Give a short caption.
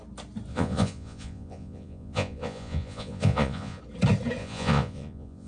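Someone rummaging in a kitchen: a handful of separate knocks and clatters of things being moved and handled.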